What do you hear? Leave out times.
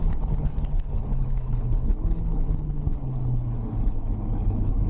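Mercedes CLA45 AMG's turbocharged 2.0-litre four-cylinder engine heard from inside the cabin, being driven hard. Its pitch rises under acceleration and drops back several times, over a steady rumble of road and wind noise.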